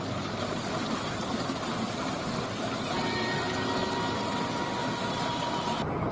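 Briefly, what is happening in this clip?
Water pouring and splashing steadily into the basin of a garden fountain built from an old truck, a constant hiss.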